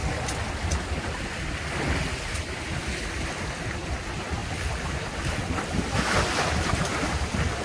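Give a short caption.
Wind buffeting the microphone over the rush of water along the hulls of a Windrider 17 trimaran sailing fast through choppy water.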